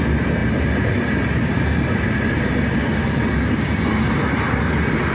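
Freight train of open gondola wagons rolling past on the adjacent track: a steady, loud rumble and rattle of wheels on rail with no break or change.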